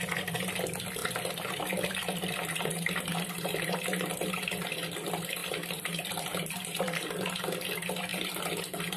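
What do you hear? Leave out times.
A steady stream of water pouring and splashing into a full basin of water, running on without a break.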